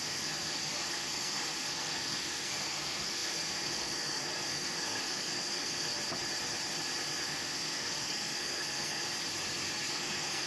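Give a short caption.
Large vertical bandsaw running with a steady, loud high whine as a log is pushed through the blade and sawn.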